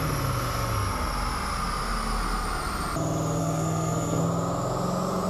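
Twin-turbo Ford Mustang GT's 5.0 V8 running on a chassis dyno. Its pitch falls between about half a second and a second in as the revs drop; then, after an abrupt cut, it runs at a steadier, lower speed.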